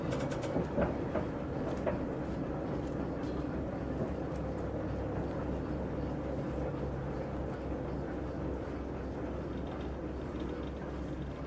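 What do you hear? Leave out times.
Small Ruston diesel shunter's engine running steadily under load while it slowly hauls a steam tank locomotive round a tight curve.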